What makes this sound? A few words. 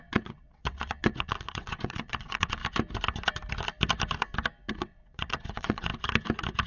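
clicking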